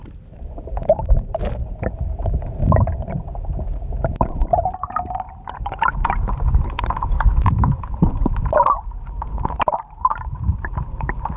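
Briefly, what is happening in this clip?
Underwater sound picked up by a submerged camera.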